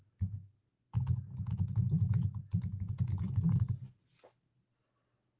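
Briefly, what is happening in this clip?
Typing on a computer keyboard in two quick runs of keystrokes.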